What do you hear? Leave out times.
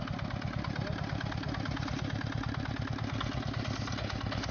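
Single-cylinder Dongfeng diesel engine of a two-wheel hand tractor running steadily with an even chugging pulse.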